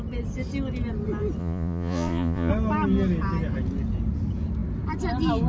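Steady low road and engine rumble inside a moving car's cabin, with voices talking over it in the middle and again near the end.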